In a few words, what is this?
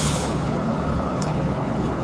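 construction machinery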